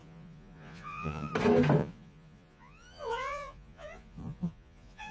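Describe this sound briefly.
Cats meowing: a run of short mews that rise and fall in pitch.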